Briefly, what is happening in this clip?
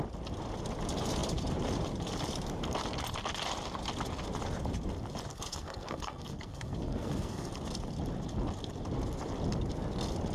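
Downhill mountain bike ridden fast over loose rocks: a continuous rush of wind on the microphone, with tyres crunching over stones and the bike rattling in many small knocks and clatters.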